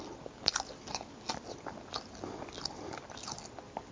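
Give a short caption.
Close-miked chewing and crunching of ggulppang, Korean fried honey bread balls coated in sesame seeds and filled with sweet red-bean paste: many short, crisp bites and chews.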